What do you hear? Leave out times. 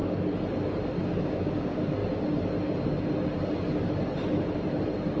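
Steady hum of running ventilation, with a constant low tone under an even rush of air.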